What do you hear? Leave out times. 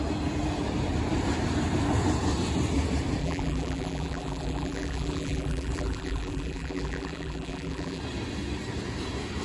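Freight cars of a long manifest train (tank cars, autoracks and covered hoppers) rolling past: a continuous heavy noise of steel wheels on the rails, with a faint high wheel squeal.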